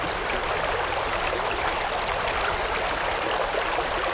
Soundscapes > Nature
FX River 02
Recorded at Jacobsburg State Park in PA.
creek, brook, babbling, stream, water, river